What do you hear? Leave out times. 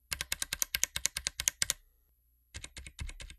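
A single SA-profile double-shot ABS keycap pressed repeatedly on a mechanical keyboard, in short runs of keystrokes with brief pauses. The switch underneath changes between runs, from Zilent silent tactiles to Gateron Ink linears.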